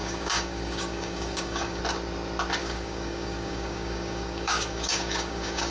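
Irregular clicks and light knocks of makeup items being handled and rummaged through, the sharpest about half a second in, over a steady low hum.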